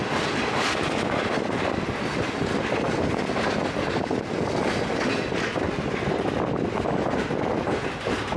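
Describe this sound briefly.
Passenger train coach wheels rolling over the track as the train pulls out on departure, heard from an open coach window. A steady run of clicking and clacking comes from the wheels crossing rail joints and points.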